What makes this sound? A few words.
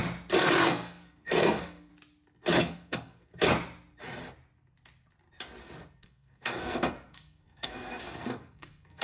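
power drill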